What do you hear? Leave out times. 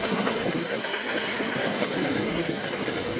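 KiwiRail EF-class electric locomotives hauling a long freight train past at close range.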